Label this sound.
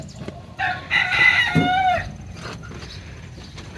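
rooster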